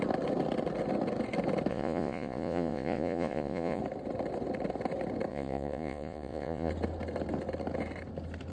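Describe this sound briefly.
Small hard wheels of a kick scooter rolling over hexagonal paver stones, a continuous rumbling scrape that swells and eases with speed.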